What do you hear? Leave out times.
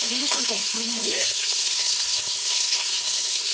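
Fish steaks shallow-frying in oil in an aluminium kadai: a faint, steady sizzle with small crackles.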